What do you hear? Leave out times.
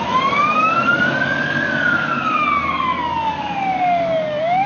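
Fire engine's siren on a slow wail.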